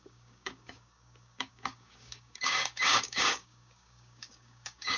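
Screws being driven into a 3D-printed CNC part: a few light clicks, then short, loud bursts of tool noise about two and a half seconds in and again near the end.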